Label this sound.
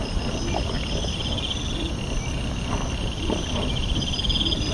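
cricket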